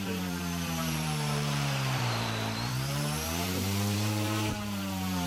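Small electric RC helicopter's motor and main rotor running hard on a thrust test, a steady whine whose pitch sags in the middle and climbs back up. A short click near the end.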